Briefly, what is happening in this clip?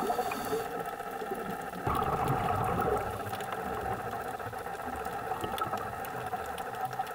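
Underwater ambience.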